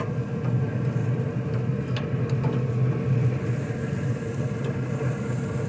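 A steady low mechanical hum, like a motor or engine running, with a few light metallic clicks from grill tongs.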